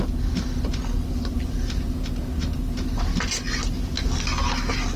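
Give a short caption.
A toddler eating ramen noodles with her fingers: scattered soft wet smacks and little irregular clicks from her mouth and hands in the noodles.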